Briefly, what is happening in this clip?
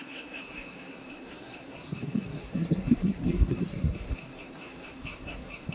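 River water running steadily, with a fast trill at one high pitch carrying on throughout and a few short, high chirps.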